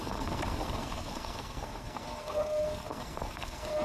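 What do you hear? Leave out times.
Mountain bike riding down a rough dirt and stone trail: tyres crunching over the ground, with frequent rattles and knocks from the bike over bumps.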